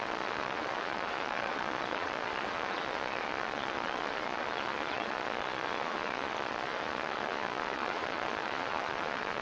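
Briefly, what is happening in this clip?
Mountain creek flowing: a steady, even rush of water, flecked with small splashes.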